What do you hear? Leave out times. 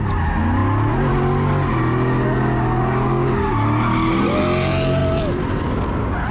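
V8 engine of a drift car (a Nissan S13 with a swapped-in Lexus 3UZ V8), revving up and falling back over and over as the car is held in a slide, with tyres skidding.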